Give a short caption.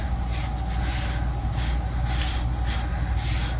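Wet wipe rubbing over a painted stencil panel.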